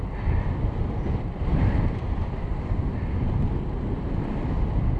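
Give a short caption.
Steady wind noise buffeting a helmet-mounted camera's microphone on a road bicycle moving at race speed.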